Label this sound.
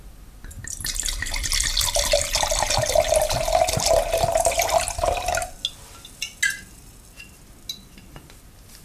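liquid pouring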